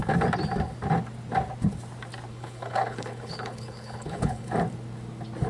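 NiceRink plastic rink brackets knocking and clattering against one another in irregular bursts as they are picked up and stacked on a person's arm.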